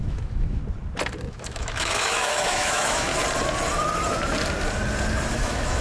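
Electric Aprilia motorcycle pulling away. Its electric motor's whine rises steadily in pitch as it accelerates, over a rushing noise that starts abruptly about two seconds in, and fades as the bike rides off.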